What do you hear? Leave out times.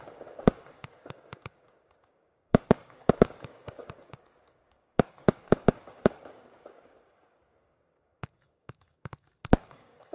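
Riakeo Excalibur fireworks compound firing in volleys.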